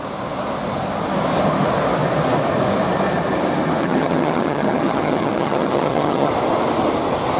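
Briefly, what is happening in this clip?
Container freight train hauled by an EH500 electric locomotive passing through without stopping, its wheels running over the rails in a steady rush.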